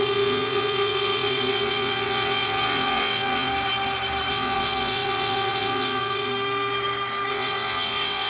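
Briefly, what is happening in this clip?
Harbor Freight router on an MPCNC spinning a dull two-flute upcut spiral bit and cutting into an aluminium plate with a steady, loud whine that doesn't sound great.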